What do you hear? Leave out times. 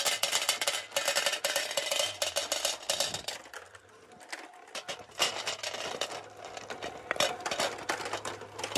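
Mini billiard balls clicking and clattering as they roll down a wavy wooden track and along a plastic pipe.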